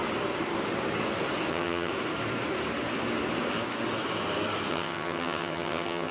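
Motorcycle and car engines running hard together as they circle the vertical wooden wall of a well-of-death stunt drum: a dense, steady, loud engine noise with no let-up.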